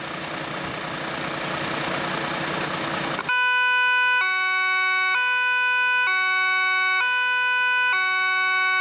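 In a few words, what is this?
siren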